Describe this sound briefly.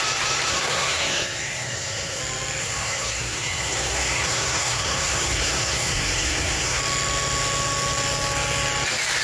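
Angle grinder with a brush wheel working a pine slab.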